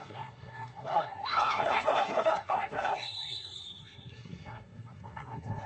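Spectators and players calling out in several voices, then a steady high whistle tone lasting about a second.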